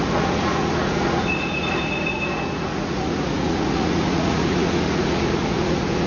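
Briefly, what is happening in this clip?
Machinery running steadily: a low motor hum under a loud rushing hiss.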